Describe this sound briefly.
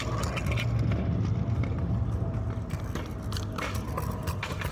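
Street ambience with a low rumble of road traffic and scattered sharp knocks, clicks and scrapes close to the microphone.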